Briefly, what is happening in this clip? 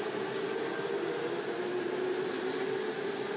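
Go-karts lapping an indoor track: a steady running drone with a wavering hum.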